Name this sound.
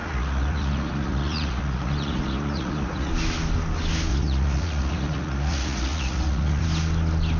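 sheep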